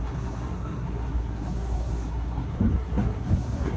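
Moving electric commuter train heard from inside the car: a steady low rumble of wheels on rail, with a few heavier knocks from the track about three seconds in.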